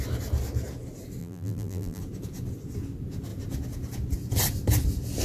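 Pencil marks being rubbed out with an eraser on a paper workbook page: faint back-and-forth rubbing, with two louder short scuffs near the end.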